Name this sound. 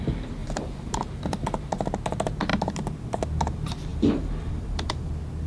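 clicks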